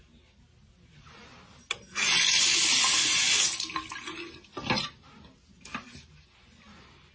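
Bathroom sink tap turned on about two seconds in, running for about a second and a half, then shut off. A sharp knock follows a little later.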